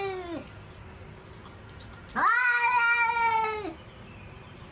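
A cat meowing in long, drawn-out calls: one meow tails off with a falling pitch about half a second in, then a second meow lasting about a second and a half rises at its start, holds, and falls away at its end.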